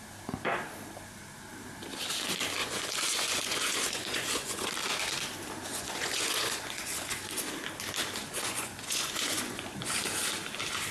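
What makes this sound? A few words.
wrapping paper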